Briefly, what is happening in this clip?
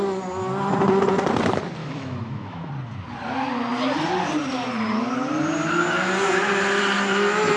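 BMW E36 drift cars' engines revving up and down hard, with tyres skidding and squealing.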